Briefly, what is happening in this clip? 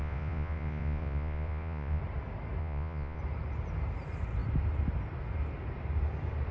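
Distant Airbus jet airliner on its takeoff roll, engines at takeoff thrust: a steady low rumble without distinct tones.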